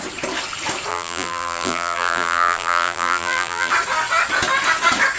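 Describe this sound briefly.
Farmyard animal sounds.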